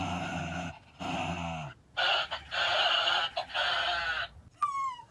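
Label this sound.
dog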